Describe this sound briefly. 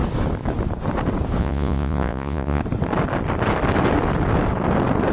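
Loud, steady wind rushing over the microphone of a moving motorcycle, mixed with the bike's running and road noise.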